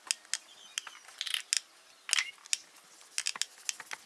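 Small splashes and drips of water in a plastic basin as hands rub and wash a soaking foot: an irregular run of short wet clicks and splashes, the biggest about one and a half and two and a half seconds in.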